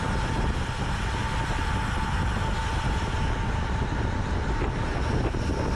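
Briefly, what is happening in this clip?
Wind rushing over the microphone of a camera on a road racing bicycle moving at about 25 mph, with tyre and road noise beneath.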